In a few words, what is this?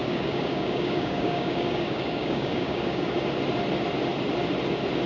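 car wash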